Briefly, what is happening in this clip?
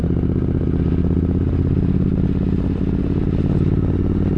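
Triumph Speed Twin 1200's parallel-twin engine running under way, its note rising and falling with the throttle.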